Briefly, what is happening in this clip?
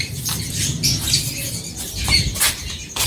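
Birds chirping in the background, with a low rumble on the microphone and a few sharp clicks.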